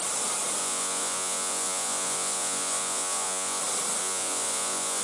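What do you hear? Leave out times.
LNER Class K1 2-6-0 steam locomotive standing with steam escaping in a steady, even hiss.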